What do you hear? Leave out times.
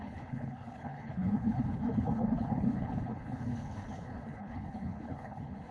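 Scuba diver breathing through a regulator underwater.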